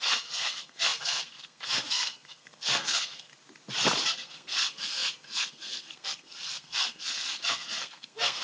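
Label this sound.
scraping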